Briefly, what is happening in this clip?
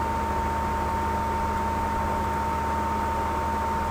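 Steady electrical hum and hiss with a constant high whine, the background noise of a computer recording setup.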